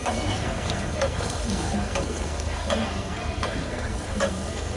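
Metal spatulas scraping and clinking on a large flat frying pan as pad thai noodles are stir-fried, over a steady sizzle of frying. Several sharp clinks stand out, about one every second or so.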